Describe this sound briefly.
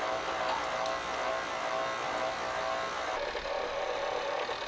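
KitchenAid stand mixer's motor running at low speed (speed two), driving a food strainer attachment as blackberries are pressed through it: a steady motor hum with a whine.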